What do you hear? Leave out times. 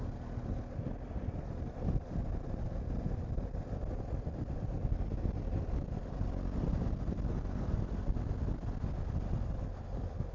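BMW R1250 GSA motorcycle's boxer-twin engine running while riding, under a steady low rumble of wind and road noise.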